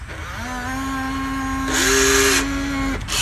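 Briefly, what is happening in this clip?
Wltoys 16800 RC excavator's small electric gear motors whining in short stop-start runs as it digs. The pitch steps between a lower and a higher tone, with brief silences between moves.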